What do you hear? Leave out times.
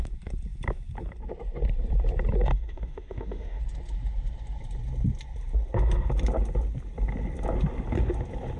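Muffled underwater sound heard through a waterproof action-camera housing.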